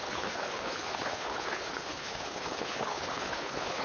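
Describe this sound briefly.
Heavy rain falling steadily on soaked grass and a paved walkway, with water pooling on the ground.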